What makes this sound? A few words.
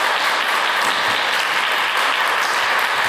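applause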